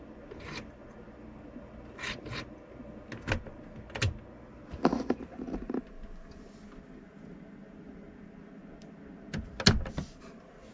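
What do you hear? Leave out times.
Scattered clicks and light knocks of hands handling parts and fittings around the dashboard.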